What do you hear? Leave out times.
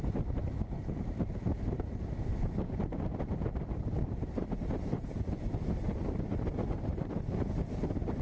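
Steady, loud wind rushing over the microphone of a camera riding on a moving bass boat, a dense low rumble that buries the outboard motor and the water along the hull.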